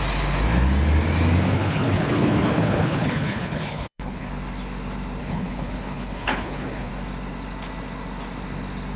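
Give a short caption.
Diesel engine of a side-loader recycling truck running and pulling away, the engine pitch rising and falling as it revs through the gears.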